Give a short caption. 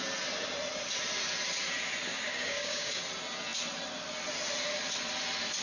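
Jumbo-roll toilet paper cutting machine running: a steady whirring hum and hiss.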